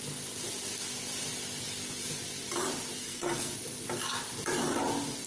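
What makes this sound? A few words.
stirring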